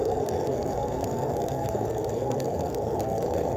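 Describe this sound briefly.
Shielded metal arc (stick) welding arc burning steadily as a stringer fill bead is run overhead: a continuous, even crackle and sizzle.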